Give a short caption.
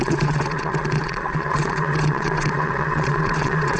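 Car driving, heard from inside the cabin: a steady engine hum.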